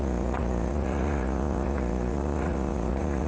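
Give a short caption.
A steady low hum, made of several even tones held at one level, with a few faint clicks scattered through it.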